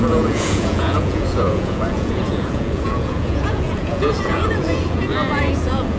Broadway, New York, NY, USA - Discounts to Madame Tussauds
Street announcer selling discount tickets to Madame Tussauds Wax museum.
"Nothing else matters in this city. Stop walking aimlessly."
"Better than living in New Jersey, I can tell you that much."
28 August 2019, 01:00